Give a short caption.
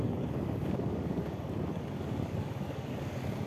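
Motorcycle riding in city street traffic.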